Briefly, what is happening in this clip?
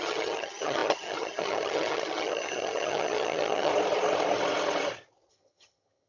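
Electric immersion blender running in a tall plastic beaker, puréeing minced meat, tomatoes and burrata into a thick sauce.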